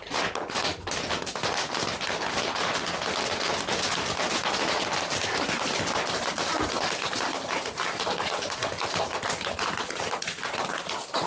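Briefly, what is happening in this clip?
A class of young children imitating rain with their hands.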